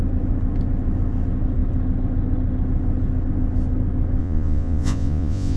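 A car running, heard as a steady low hum with a few steady tones in it, and a short click about five seconds in.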